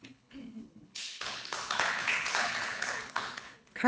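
Audience applause in a large room: a round of clapping that starts about a second in and dies away near the end.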